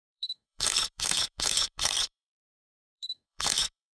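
Camera focus-confirm beep followed by four shutter releases in quick succession, about two and a half a second, then another beep and a single shutter release near the end.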